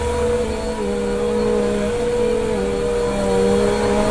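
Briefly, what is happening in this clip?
Bissell PowerForce upright vacuum cleaner running on carpet with a steady motor whine, its pitch dipping briefly a few times.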